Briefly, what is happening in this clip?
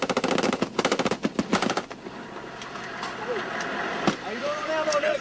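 Gunfire from M16-type rifles and machine guns.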